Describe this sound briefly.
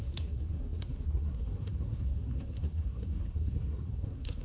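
Wood logs burning in a fireplace: irregular sharp crackles and pops over a steady low rumble of the fire.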